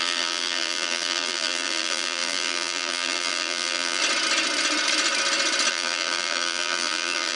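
Gas clothes dryer running with its burner lit, a steady even noise.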